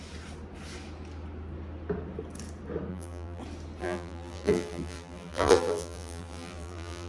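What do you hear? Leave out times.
Ceramic latte cups and stainless-steel milk pitchers set down and handled on a counter: a few scattered knocks and clinks.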